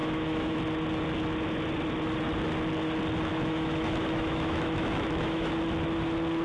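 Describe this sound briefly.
Honda CBR600RR's inline-four engine running at a steady cruise, its note climbing slowly as the bike gently gains speed, over a loud constant rush of wind and road noise.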